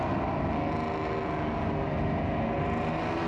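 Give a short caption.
Two diesel semi-truck tractors drag racing side by side at full throttle, their engines running loud and steady as they pull away down the strip.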